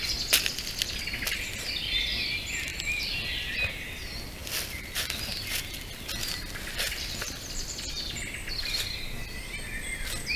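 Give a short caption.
Several woodland songbirds singing, overlapping phrases almost without pause, over a steady low hiss. A few sharp clicks stand out now and then.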